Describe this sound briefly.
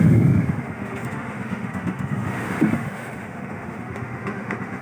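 Fishing boat's engine running steadily with a low hum.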